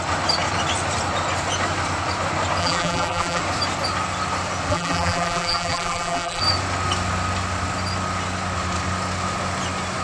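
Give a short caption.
Komatsu D65P crawler bulldozer's diesel engine running steadily as the dozer works the dirt, with a steady high whine over the low engine note.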